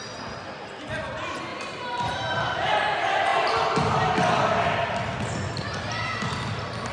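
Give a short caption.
Basketball bouncing on a hardwood gym floor during play, with players' and spectators' voices echoing around the large gym.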